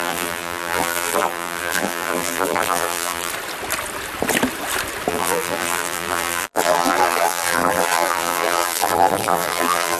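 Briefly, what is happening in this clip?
Water splashing and sloshing amid indistinct voices.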